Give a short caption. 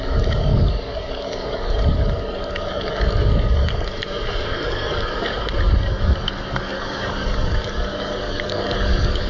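Underwater sound picked up by a GoPro on a pole: irregular low thumps and rushing as the camera housing moves through the water, with scattered faint clicks and a steady low hum underneath.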